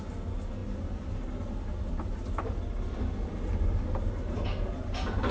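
Traction elevator car travelling in its shaft, heard from inside the car: a steady deep rumble with a few sharp clicks and knocks, the loudest near the end.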